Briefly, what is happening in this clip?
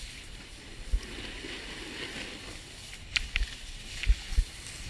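Snowboard sliding down a snowy slope: the board's edge hisses and scrapes on the snow, swelling and fading with each turn. Wind rumbles on the microphone, and a few sharp knocks come through.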